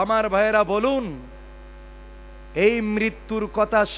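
A man's voice over a PA in long, drawn-out, chant-like phrases, over a steady electrical mains hum from the sound system that is heard alone in a pause of about a second midway.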